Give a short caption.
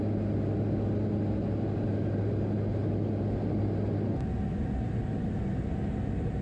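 Small high-wing propeller plane heard from inside the cabin: a loud, steady engine-and-propeller drone with a strong low hum.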